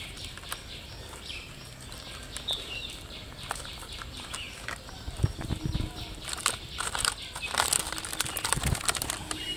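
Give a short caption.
A cat and kitten eating from a plastic food packet: soft rapid chewing and lapping clicks with crinkling of the packet.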